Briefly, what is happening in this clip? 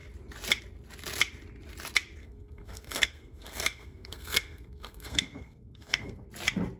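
Kitchen scissors cutting through crisp escarole leaves.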